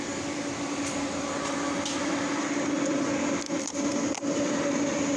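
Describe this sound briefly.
Induction forge setup with its water cooler running.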